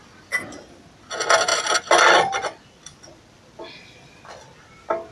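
Steel drive shaft handled on a concrete floor: a click, then scraping and rasping of metal on concrete, the loudest about two seconds in, followed by a few lighter knocks.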